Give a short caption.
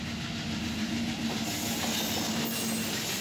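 Freight train passing close by.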